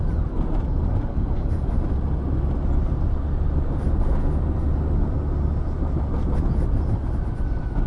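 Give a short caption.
Honda Gold Wing motorcycle engine accelerating.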